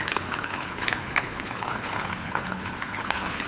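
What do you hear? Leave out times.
Green mussels cooking in butter and garlic, sizzling and crackling in a pot, with the shells clicking against each other and the ladle at irregular moments as they are stirred.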